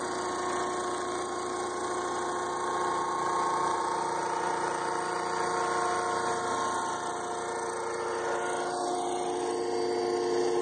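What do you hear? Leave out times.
Electric RC model Chinook helicopter in flight.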